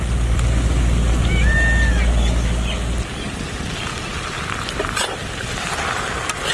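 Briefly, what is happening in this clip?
Marinated prawns sizzling as they fry on a large iron tawa.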